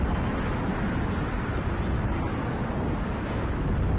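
Wind buffeting the camera microphone: a loud, steady rumble with a hiss above it.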